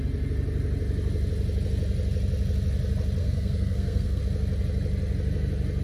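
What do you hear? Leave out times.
2008 Audi R8's 4.2-litre V8 engine running steadily at idle, a low, even rumble with no revving, growing gradually a little louder through the stretch.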